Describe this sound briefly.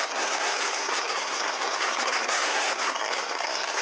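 Heavy, crackling wind noise on a helmet-mounted camera microphone from riding a motorcycle at highway speed, with no clear engine note through it. It dips out briefly a few times.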